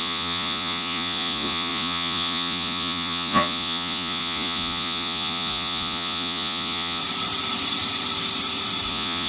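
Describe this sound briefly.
Steady hiss and hum of band sawmill machinery running between cuts, with a few dull knocks as a log is handled onto the carriage.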